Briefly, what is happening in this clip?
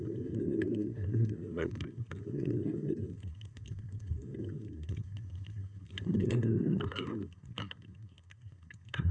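Muffled underwater sound: low rumbling surges of water moving as the spearfisher swims, broken by several sharp knocks.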